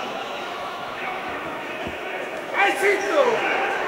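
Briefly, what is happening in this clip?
Echoing sports-hall ambience during a stoppage in a handball match: players' and spectators' voices, with a handball bouncing on the court floor.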